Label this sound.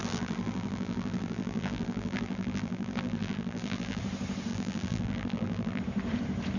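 spray gun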